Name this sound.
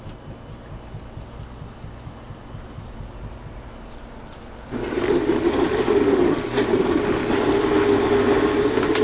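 blender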